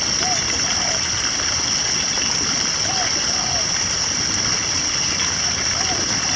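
Rural rice-field morning ambience: a steady, high-pitched insect drone over an even rushing noise like flowing water. A soft two-note animal call repeats about every two and a half seconds.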